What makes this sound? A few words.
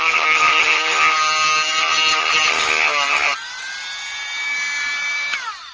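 rotary tool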